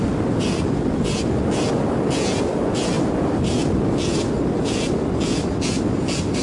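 Wind buffeting the microphone on a moving vehicle over a steady low rumble of engine and road noise, with bursts of hiss two or three times a second.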